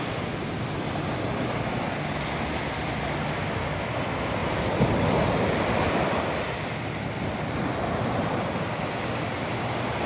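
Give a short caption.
Sea waves and wind on the microphone.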